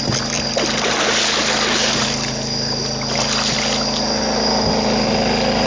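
A boat's steady low hum, with a few faint sharp clicks and some faint splashing as an arrow-shot snakehead struggles on the bowfishing line at the surface.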